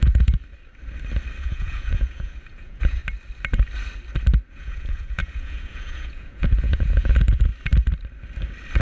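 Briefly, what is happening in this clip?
Skis sliding and scraping over packed snow on a downhill run, with wind buffeting the microphone in uneven gusts.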